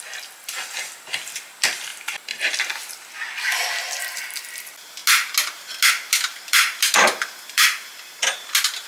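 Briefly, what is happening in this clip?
Hands rubbing minced garlic and seasoning into raw meat fillets on a ceramic plate: soft rubbing and light taps.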